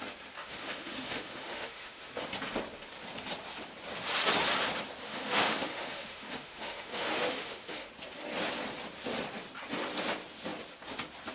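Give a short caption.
Caving gear being handled and unpacked: irregular rustling and crinkling of plastic sheeting and cloth, with scattered knocks.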